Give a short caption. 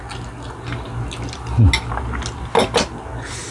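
Close-up eating sounds of chicken feet adobo being eaten by hand: wet chewing, sucking and lip smacks, with sharp clicks scattered throughout.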